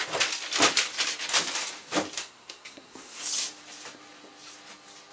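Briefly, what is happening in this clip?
Newspapers being handled and sorted by hand: repeated sharp rustles, slaps and thuds of paper and paper bundles.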